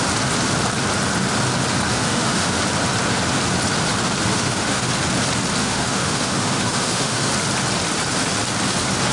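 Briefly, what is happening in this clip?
Heavy rain falling steadily in an intense storm downpour.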